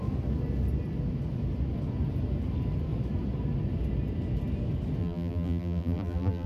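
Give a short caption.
Steady cabin noise of an Airbus A320-family airliner in cruise, heard inside the cabin: an even, low rumble of engines and rushing air, with a faint steady hum over it.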